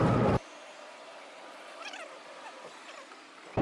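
People talking, cut off suddenly less than a second in. About three seconds of faint, thin background with distant voices follow, then talking starts again just before the end.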